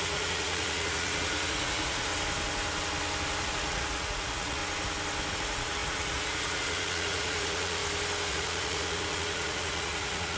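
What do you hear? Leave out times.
2005 Range Rover HSE's 4.4-litre V8 starting from cold.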